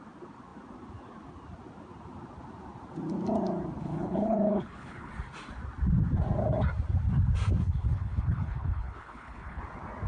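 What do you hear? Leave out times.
Miniature schnauzer puppy lapping and splashing in shallow lake water.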